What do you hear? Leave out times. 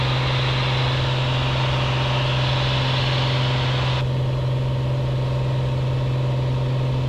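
Steady drone of a Piper Cherokee 235's Lycoming O-540 engine and propeller at takeoff power in the climb, heard inside the cockpit.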